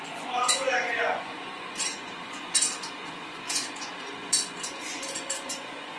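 Sharp metal clinks, irregular and about once a second, from tools and fittings around a bus tyre being turned by hand on a metal tyre spreader, over a steady low workshop hum. A brief voice sounds about a second in.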